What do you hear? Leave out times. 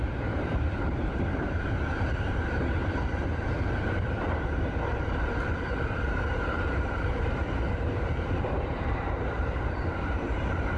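E231-series electric commuter train running at speed, heard from inside the lead car: a steady loud rumble with a thin steady high whine over it.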